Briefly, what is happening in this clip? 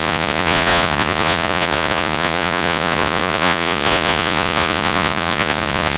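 Heavy rain pouring down on a flooded street, a loud, dense, steady hiss.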